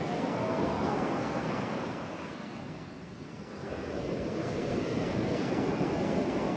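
Ocean surf washing in, easing off about two and a half seconds in, then building again.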